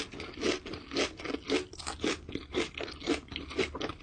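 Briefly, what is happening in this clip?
Close-miked chewing of raw seafood.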